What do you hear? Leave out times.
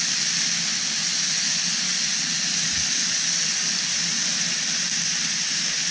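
Beef steak sizzling steadily in oil in a small camping frying pan.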